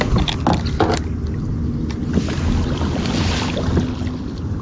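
Low rumble of wind on the microphone over moving water, with a couple of short knocks about a second in.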